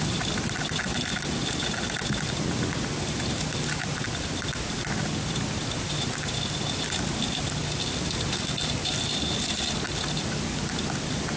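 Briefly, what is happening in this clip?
Winter white dwarf hamster nibbling spray millet: a run of tiny, faint crunching clicks that come in clusters as it gnaws at the seeds.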